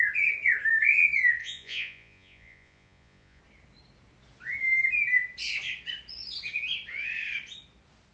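A bird singing: two short phrases of quick warbling, chirping notes, the second starting about five seconds in after a pause.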